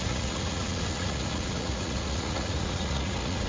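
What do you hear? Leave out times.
John Deere combine harvester running at working speed while cutting oilseed rape, a steady low engine hum over the rushing noise of the machine. It grows louder as the combine comes up close.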